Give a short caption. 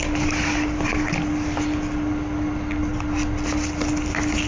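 Handling of a new mobile phone's cardboard box and its thin plastic sleeve: light rustling and crinkling with scattered small clicks as the box is opened and the phone lifted out. A faint steady hum runs underneath.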